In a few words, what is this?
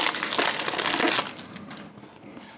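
foil wrapper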